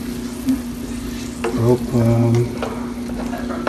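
Ground beef and tomato sauce sizzling in a nonstick pan while a plastic spoon stirs it, with a few sharp scrapes of the spoon against the pan. A steady low hum runs underneath.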